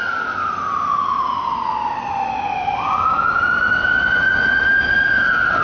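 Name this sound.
siren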